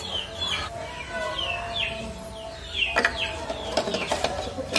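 Birds chirping in short falling notes, repeated every half second or so. A few sharp clicks and knocks come from handling the plastic headlight parts and the LED bulb as it is fitted.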